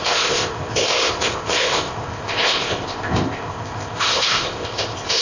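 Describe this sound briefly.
Irregular metal clanks, clinks and rattles as the frame and shelves of an iron tattoo trolley are handled and fitted together.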